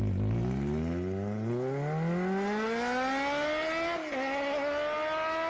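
Car engine revving up, its pitch climbing steadily for about four seconds, then dipping slightly and holding steady, like a race car accelerating through a gear change.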